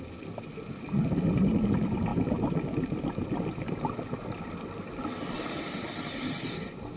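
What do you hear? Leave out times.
Scuba diver breathing through a regulator underwater: a short hissing inhale.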